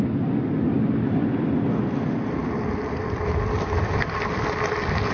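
Mountain bike tyres rolling over the road surface, then crunching over gravel from about two seconds in, with a scatter of small clicks from stones.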